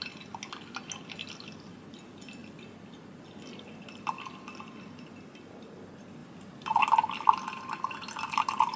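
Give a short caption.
Tea poured from a glass teapot into a glass mug, trickling and dripping into the glass, in two spells.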